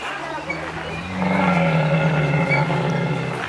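Camel calling: one long, low-pitched call that swells loud about a second in and cuts off just before the end. The rider takes it as a sign that the camel is angry.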